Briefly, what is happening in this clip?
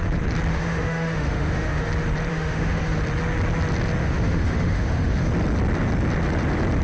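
DJI Phantom quadcopter's four motors and propellers buzzing, heard from the camera on board, over a steady rush of air.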